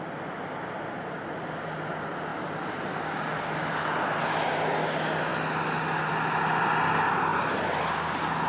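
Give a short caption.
Idling engine of a 1987 Ford C-Series garbage truck, a steady hum heard through its open cab door.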